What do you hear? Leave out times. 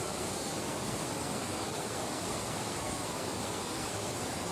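Open river water rushing steadily past ice edges, an even unbroken noise.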